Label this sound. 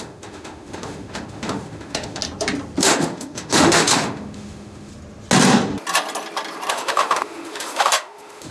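power drill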